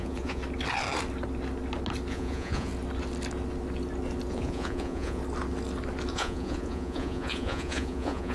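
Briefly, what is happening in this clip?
Close-up eating sounds of people eating rice, curry and raw vegetables by hand: chewing, biting and crunching with scattered small clicks, over a steady low hum.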